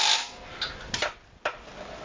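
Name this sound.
ratchet wrench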